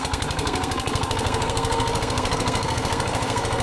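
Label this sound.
diesel engine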